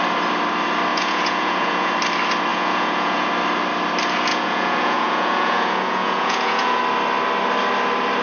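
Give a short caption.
A mobile crane's engine runs under load while it hoists a Titan II missile airframe out of its silo.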